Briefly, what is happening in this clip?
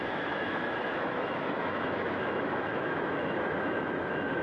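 Boeing 747-400 Dreamlifter's jet engines running during its landing rollout: a steady roar with a high whine that slowly falls in pitch.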